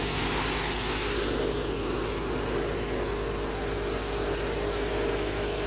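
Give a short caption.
Tractor diesel engine running steadily at a constant pitch while driving a grain thresher, with the thresher's rumble and the rush of grain.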